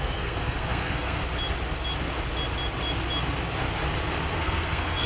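Steady outdoor city ambience: road traffic hum with a low rumble, and a few faint short high chirps near the middle.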